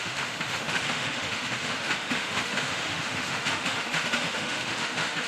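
Train passing: a steady rumble of wheels on the rails, with many clacks over the rail joints, dropping away near the end.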